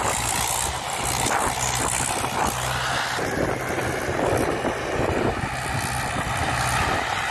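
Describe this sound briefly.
Mahindra 575 tractor's diesel engine labouring under a heavy trolley load, with a steady low note and a wavering higher whine.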